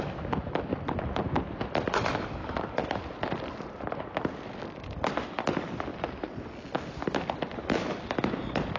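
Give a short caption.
Many fireworks going off at once across a town: dense, continuous crackling and popping of rockets and firecrackers near and far.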